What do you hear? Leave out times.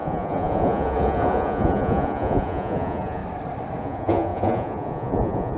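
Motorcycle engine running at low speed with a steady rumble and road noise, picked up by a helmet chin-mounted action camera.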